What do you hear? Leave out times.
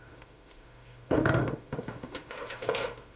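Handling clatter as a screwdriver is set down on the desk and a circuit board is settled into a ZX Spectrum +2's opened plastic case.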